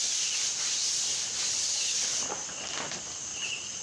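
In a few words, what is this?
blackboard duster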